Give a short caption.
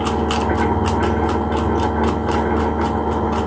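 Rolled paper slips rattling inside a clear plastic bottle shaken by hand, a fast, even run of light taps and clicks against the plastic.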